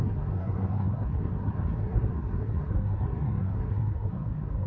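Steady low road and engine rumble heard inside a car cabin while it drives at expressway speed.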